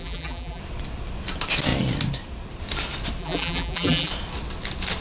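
Irregular small clicks and knocks of a floppy drive's plastic and metal parts being handled and worked apart by hand, the loudest about one and a half seconds in and several more in the second half.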